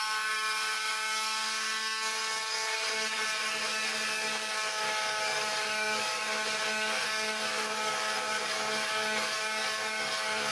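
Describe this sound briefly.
Oscillating multi-tool switched on.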